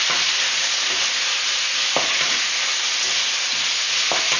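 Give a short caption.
Sliced daikon radish and cucumber frying in oil in a hot wok with a steady sizzling hiss, while a wooden spatula stirs and knocks against the pan now and then.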